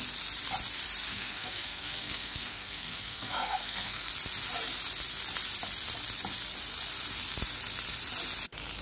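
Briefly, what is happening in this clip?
Sliced onions, green chillies and curry leaves sizzling in a frying pan while being stirred with a spatula.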